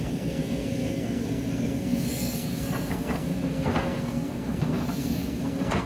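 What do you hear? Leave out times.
Tracked excavator's diesel engine running steadily while the bucket digs soil and rock.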